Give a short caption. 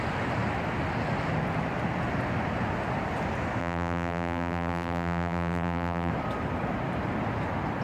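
Steady outdoor rumble and hiss of distant city traffic at an even level, with no distinct event standing out.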